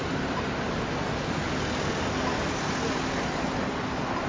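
City street traffic noise: a steady rumble of road vehicles, with an engine humming close by.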